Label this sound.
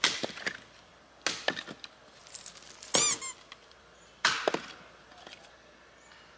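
knocks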